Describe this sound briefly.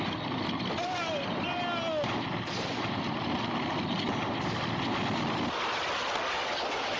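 Soundtrack of a film fistfight.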